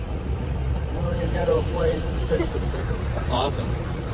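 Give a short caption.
A boat's outboard motor: a low rumble at slow harbor speed.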